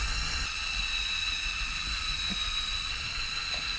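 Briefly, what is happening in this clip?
Small electric motor and gear drive of a LEGO Technic tracked vehicle running with a steady high whine.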